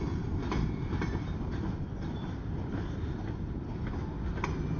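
BNSF covered hopper freight cars rolling past: a steady rumble of steel wheels on the rails, broken by irregular clacks as the wheels cross rail joints, a few with a brief metallic ring.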